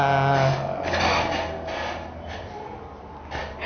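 A man's voice holding one long, steady note that stops less than a second in, followed by quiet room noise with a few short knocks near the end.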